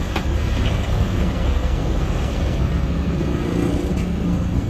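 Steady road traffic noise from passing vehicles, with a sharp click about half a second in.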